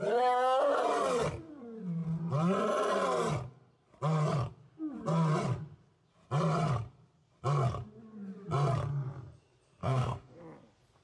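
Male lion roaring: two long full roars, then a run of shorter roars about one a second, the last one weaker.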